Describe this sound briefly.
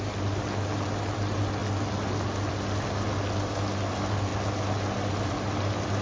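Chicken adobo simmering in an open pot on a gas stove, a steady hiss over a low hum.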